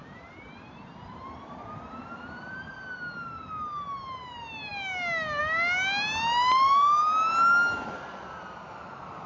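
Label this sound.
siren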